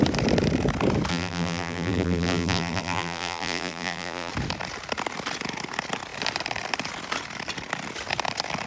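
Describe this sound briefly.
Ice skate blades gliding and scraping over rough natural lake ice, a steady crackly hiss full of small clicks.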